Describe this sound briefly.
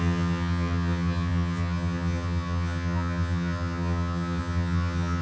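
Steady street traffic noise, mostly motorbikes, with indistinct voices in the background.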